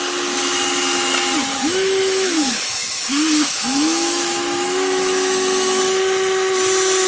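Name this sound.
RC excavator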